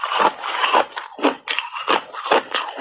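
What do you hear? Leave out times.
Close-miked crunching of refrozen purple crushed ice being bitten and chewed: dense crackling in three loud spells, with scattered sharp cracks between.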